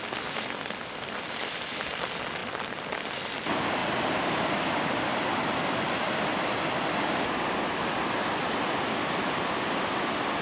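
Muddy floodwater rushing, a steady watery noise that jumps louder and fuller about three and a half seconds in.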